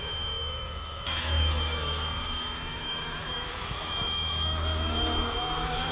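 Flywing Bell UH-1 Huey RC helicopter in flight: its electric motor and drivetrain give a steady high-pitched whine over the whir of the rotor. The sound turns abruptly fuller and brighter just over a second in.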